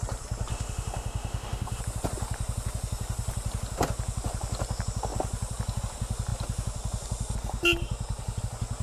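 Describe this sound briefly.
TVS Ronin's single-cylinder engine running at low revs with a steady, rapid thump, heard close up from the bike as it rolls down a rough, stony track.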